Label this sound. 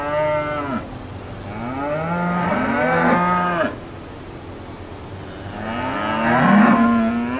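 cattle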